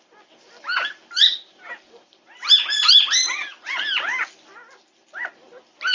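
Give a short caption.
Litter of young Norwegian Buhund puppies squealing and crying.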